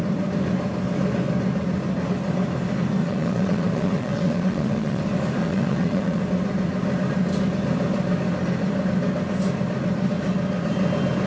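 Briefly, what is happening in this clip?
Cabin ride noise of a ZiU-682GM1 trolleybus under way: a steady low hum from the traction drive over road and tyre noise, with a few short knocks and rattles from the body.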